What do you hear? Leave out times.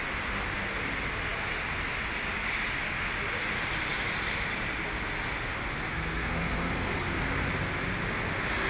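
Steady city street traffic noise.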